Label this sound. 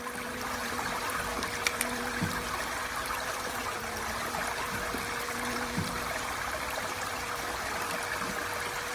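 stream and bees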